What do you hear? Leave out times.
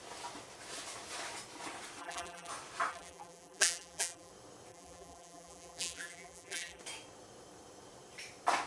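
Kitchen dishes and utensils clinking and knocking: scattered sharp knocks at irregular intervals.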